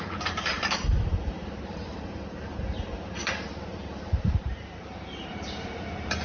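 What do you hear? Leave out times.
Clinks and knocks of serving utensils against ceramic and steel dishes as food is served onto a plate.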